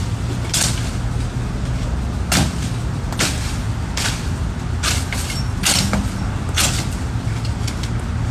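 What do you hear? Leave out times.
Machete hacking at overgrown bush branches and vines.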